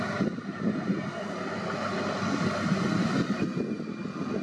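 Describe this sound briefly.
Wheel loader's diesel engine working under load as it pushes soil and rock, a steady heavy machinery rumble.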